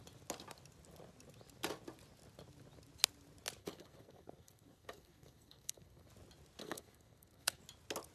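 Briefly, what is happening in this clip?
Wood fire of scrap lumber burning in a grill tray, crackling with irregular sharp pops and snaps.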